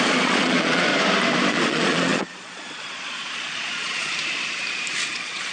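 Loud steady rushing outdoor noise with a low hum under it, cut off abruptly about two seconds in. After that, quieter steady background noise with faint high tones and a few small ticks.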